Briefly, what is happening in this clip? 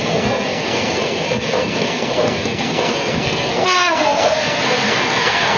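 Passenger train running at speed, heard on board: a steady, loud rumble of wheels on the track.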